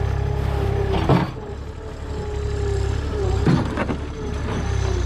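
Machinery running steadily: a low rumble with a steady humming tone over it, and two short knocks, about a second and a half and about three and a half seconds in.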